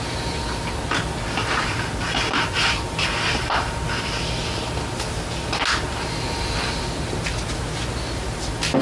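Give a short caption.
A steady low hum with a faint steady tone, broken by scattered light clicks and taps, about eight of them at uneven intervals.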